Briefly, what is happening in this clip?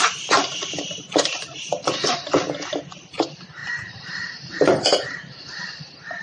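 Steel spoon scraping and pressing a thick ground paste through a plastic-framed mesh strainer over a steel bowl: irregular scrapes and light clicks.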